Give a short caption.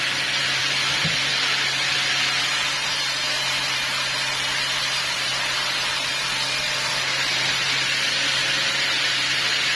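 Large vertical band sawmill running as teak logs are pushed through the blade: a continuous hissing cutting noise over a steady motor hum, even in loudness throughout.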